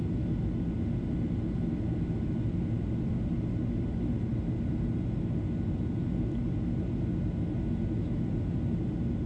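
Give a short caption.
Steady cabin noise of a Boeing 737-800 descending, heard from a seat beside the wing: the deep, even roar of its CFM56 jet engines and the airflow, with a faint high steady whine.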